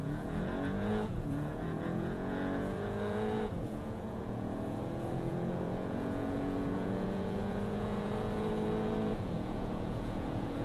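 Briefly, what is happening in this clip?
VW Golf GTI Mk8's turbocharged 2.0-litre four-cylinder engine under full-throttle acceleration from a standstill, heard from inside the cabin: the revs climb in each gear and drop back at four upshifts, while wind and road noise grow as speed builds.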